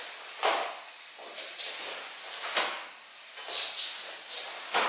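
Wooden bo staff being swung through repeated diagonal strikes: several short swishes and sliding rubs of the hands along the staff, with soft thuds of bare feet shifting on a wooden floor.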